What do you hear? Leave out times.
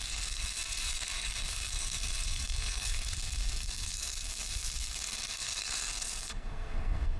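Stick-welding arc with a 6010 electrode, crackling and sizzling steadily.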